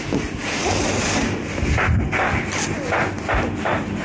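A run of soft knocks with light rustling, the knocks coming about two a second in the second half.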